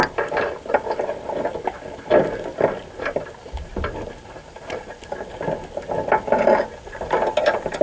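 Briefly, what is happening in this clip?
Irregular underwater clicking and ticking inside a wire crab pot, as crabs work at the bait cage and wire mesh, heard muffled through the camera's waterproof housing. The clicks come at uneven intervals, some much sharper than others.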